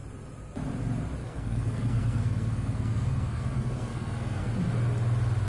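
A steady low mechanical hum and rumble that starts abruptly about half a second in and grows slightly louder.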